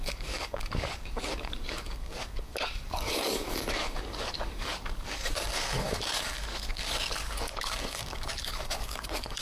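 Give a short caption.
Biting and chewing of crisp, juicy watermelon flesh.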